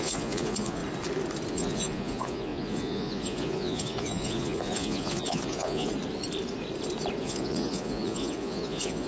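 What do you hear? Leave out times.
Outdoor ambience of birds chirping and calling, with scattered light clicks and taps over a faint steady background.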